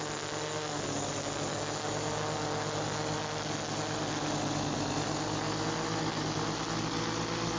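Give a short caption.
Gas string trimmer engine running at high revs while cutting grass.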